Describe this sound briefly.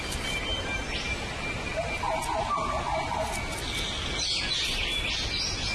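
Forest birdsong: scattered high chirps and whistles over a steady high tone.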